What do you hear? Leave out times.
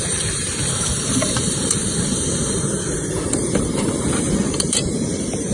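Canister backpacking stove burning with a low steady rush while a steel pot of snow is set on it to melt.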